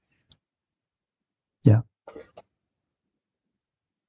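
A man's brief throat sound about two seconds in, likely a short cough or a 'yeah', followed by a short breathy rasp. There is a faint click just before. It is heard over a video call, with dead silence between the sounds.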